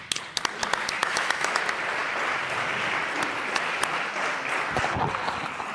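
Audience applauding: dense clapping that starts suddenly and thins out near the end.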